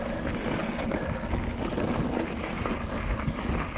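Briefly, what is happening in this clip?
Mountain bike rolling down a loose gravel trail, its tyres crunching over the gravel, with wind rumbling on the microphone.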